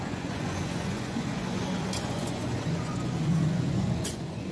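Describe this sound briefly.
Steady low vehicle rumble, like traffic or an engine running nearby.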